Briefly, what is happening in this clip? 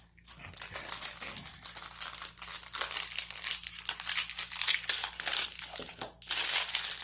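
Packaging wrapper crinkling and rustling as it is handled and pulled open.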